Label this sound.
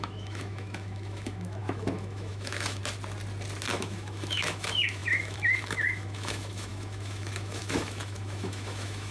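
bubble wrap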